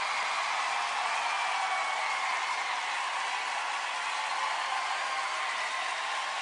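Audience and judges applauding: dense, steady clapping that cuts off suddenly near the end.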